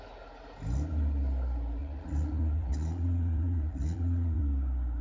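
Ford Sierra's exhaust at the tailpipe, the engine idling and then revved in about four quick blips from about half a second in, each rising and falling in pitch with a brief crackle, easing back toward idle near the end.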